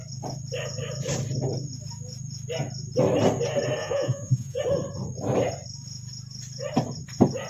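Crickets chirping steadily over a low hum, with rustling and clinking as beer cans are taken out of a small refrigerator. A few sharp knocks come near the end, the loudest about seven seconds in.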